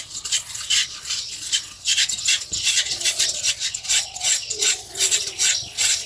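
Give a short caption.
A mature coconut's flesh being scraped out of the half shell with a knife.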